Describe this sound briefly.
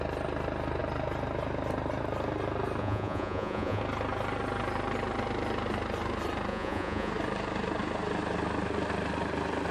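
US Coast Guard MH-65 Dolphin helicopter flying low overhead and approaching, its rotor and turbine noise running steadily with a slow, sweeping shift in tone as it moves.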